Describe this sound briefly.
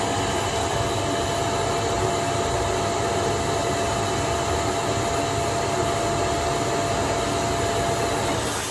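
Vacuum cleaner switched on and running steadily with a constant whine, sucking the air out of a vacuum storage bag of clothes through its hose.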